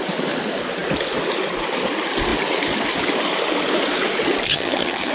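Shallow rocky creek water running and splashing over stones, a steady rush. One short sharp click sounds near the end.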